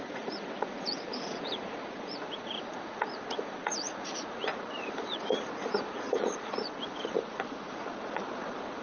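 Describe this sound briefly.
Small waves lapping against a paddleboard's hull.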